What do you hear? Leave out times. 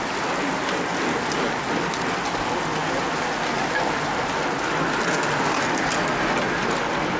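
A pack of racing bicycles riding past close by: a steady rushing hiss of tyres on the road, with scattered light clicks.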